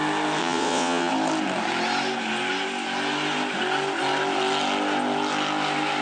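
A car engine held at high revs while its driven wheels spin in a smoky burnout, with a steady pitch that sags briefly about one and a half seconds in before climbing back.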